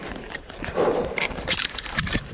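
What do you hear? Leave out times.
Mountain bike ridden uphill on a dirt forest singletrack: tyres rolling over dirt and leaf litter.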